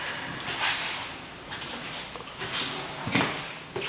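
Footsteps on a hard floor with rustling: a few short scuffs, the clearest about a second in, and a dull thump a little before the end.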